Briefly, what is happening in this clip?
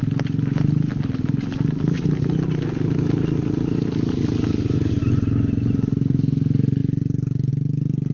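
Steady rain falling, with many close drops ticking densely over it.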